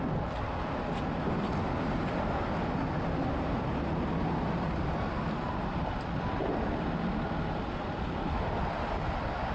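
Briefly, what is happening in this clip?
Steady wind rumbling on the microphone outdoors by open water, an even noise with no distinct events.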